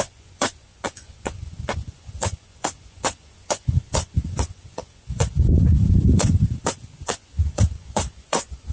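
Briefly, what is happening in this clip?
Hand hoe chopping into soil and weeds, dull thuds coming in clusters with pauses between.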